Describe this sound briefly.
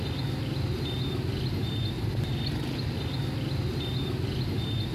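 Steady low outdoor rumble.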